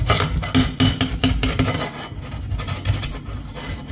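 Boiled young potato rasped back and forth on the coarse side of a flat metal hand grater, in quick irregular strokes, with a couple of sharp clicks about a second in; the strokes grow softer in the second half.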